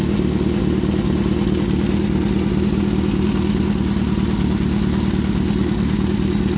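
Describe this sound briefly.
Honda CB550F's air-cooled inline-four engine idling steadily, with an even, unchanging beat.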